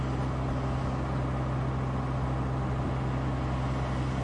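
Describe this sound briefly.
A motor running steadily: an even, unchanging low hum with no change in speed.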